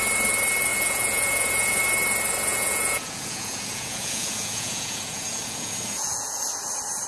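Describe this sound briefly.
AgustaWestland AW159 Wildcat helicopter running: loud steady rotor and turbine noise heard from inside the open cabin in flight, with two thin steady whines.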